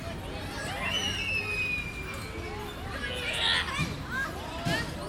Praça da Jaqueira - Jaqueira, Recife - PE, Brasil - Playground